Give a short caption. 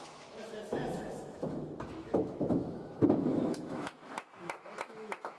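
Hard pelota ball smacking off the walls and floor of an indoor court and off players' bare hands, the impacts echoing in the hall.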